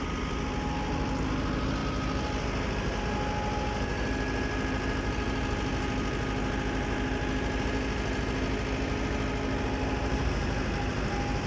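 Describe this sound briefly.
Massey Ferguson 385 tractor's four-cylinder diesel running at a steady speed, driving a belt-driven thresher, with the thresher's drum and belts adding a steady whine over the engine.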